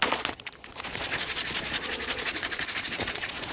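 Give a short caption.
Rustling and crinkling of handled camping gear.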